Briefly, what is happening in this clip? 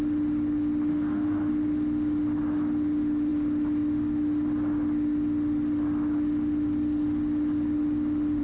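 Electric motor and propeller of a Ranger2400 RC plane running at a constant throttle, heard from the camera mounted on the plane: a loud, even hum at one pitch that does not change speed.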